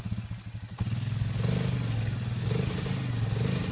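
Suzuki KingQuad 750 ATV's single-cylinder engine drops to a slow idle, then revs hard again about a second in and stays revved with its wheels spinning, as the quad is stuck in a deep mud rut.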